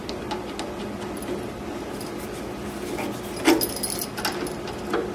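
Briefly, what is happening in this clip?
Small metal clicks and scrapes of a screwdriver working the screws back into the rotary hook assembly of a Cowboy CB3200 leather sewing machine.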